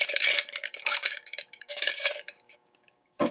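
Ice being stirred with a spoon in a stainless steel shaker tin: rapid clinking of ice against metal with the tin ringing, chilling and diluting the gin, lemon juice and sugar. The stirring stops about two and a half seconds in, followed by a couple of light knocks near the end.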